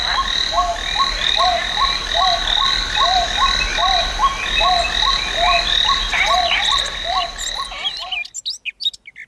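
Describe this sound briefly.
A frog chorus.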